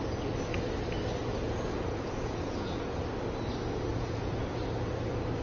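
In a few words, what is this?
bird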